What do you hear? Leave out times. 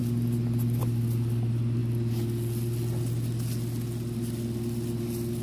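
A steady low mechanical hum, like a running engine or motor, is the loudest sound. Faint scattered clicks and scratching come from dogs pawing and nosing into soil.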